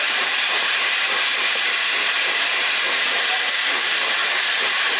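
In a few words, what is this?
steam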